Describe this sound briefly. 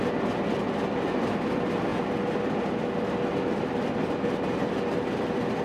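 International UD18 engine running steadily on diesel, driving a circular sawmill with its blade spinning: an even mechanical din with a steady held tone.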